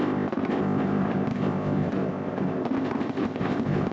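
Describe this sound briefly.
Aerial fireworks display: a dense, continuous barrage of shell bursts and crackling.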